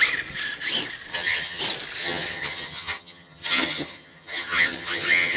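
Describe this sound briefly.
Arrma Kraton 6S RC truck running on dirt: its brushless motor whines, rising and falling in pitch with the throttle, over crunching and repeated knocks from the tires and chassis on the ground.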